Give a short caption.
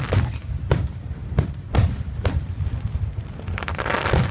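Fireworks display.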